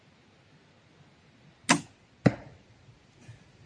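A Doom Armageddon crossbow firing a 20-inch bolt: a sharp crack about two seconds in, then a second sharp knock about half a second later as the bolt strikes the target 33 metres away.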